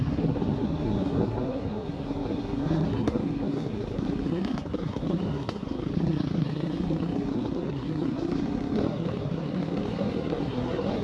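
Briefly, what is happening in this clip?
Dirt bike engine heard from on the bike.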